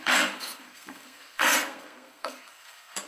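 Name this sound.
cleaver chopping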